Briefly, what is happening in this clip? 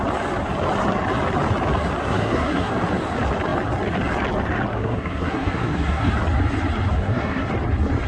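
Airliner jet engine noise, steady and loud, mixed with wind buffeting the phone's microphone.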